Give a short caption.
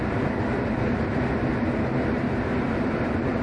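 Rubber-tyred Paris Métro train running through a tunnel.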